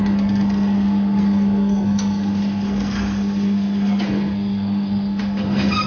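A large motor-driven machine sculpture of metal wheels running, with a steady hum and irregular metallic clanks and knocks from its moving parts.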